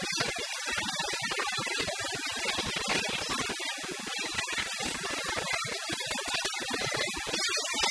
Kolhapur, Rankala lake, Infernal swing
India, Maharashtra, Kolhapur, Park, Swing, Children